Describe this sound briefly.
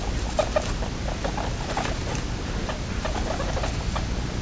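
Guinea pigs making short runs of soft, rapid buzzy calls over and over, with scratchy rustling of wood-shaving bedding as they move about.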